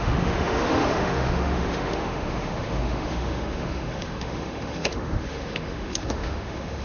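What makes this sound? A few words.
wind noise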